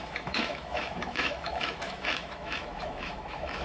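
Chewing crunchy batter-coated peanuts, with irregular crisp crunches every half second or so.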